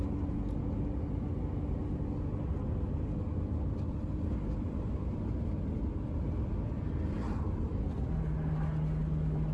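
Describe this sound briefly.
Car engine and road noise while driving on a mountain highway: a steady low rumble with a constant engine hum.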